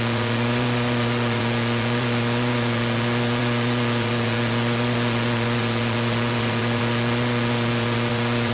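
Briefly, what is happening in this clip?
Steady electrical mains hum with hiss and no room sound, a sign of the audio dropout on the recording chain's channel A.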